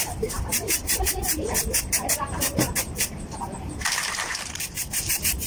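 Aerosol spray-paint can giving one short hissing burst of paint about three and a half seconds in, over a fast, even ticking of about four or five ticks a second.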